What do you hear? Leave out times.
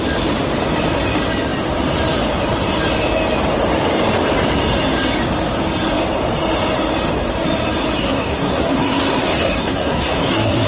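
Freight train of enclosed autorack cars rolling past at speed: a steady rumble and clatter of steel wheels on the rails, with the car bodies rattling.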